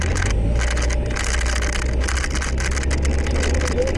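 Sherp amphibious ATV heard from inside its cabin on the move: the diesel engine drones low and steady, under constant irregular rattling and knocking of the cabin.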